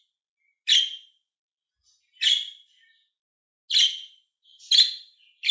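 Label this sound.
budgie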